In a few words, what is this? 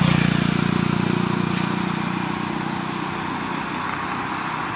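vehicle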